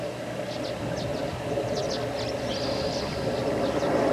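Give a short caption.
Small birds chirping in quick, high strokes, over the faint drone of a single-engine RV-6A propeller plane flying overhead.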